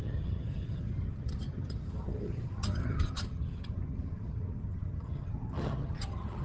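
A few sharp metallic clicks and clinks of kitchen utensils on steel, in small clusters, over a steady low background rumble.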